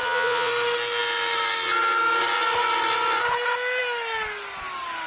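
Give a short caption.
Sears rotary tool fitted with a Dremel drywall-cutting bit, cutting through drywall: after a few faint clicks.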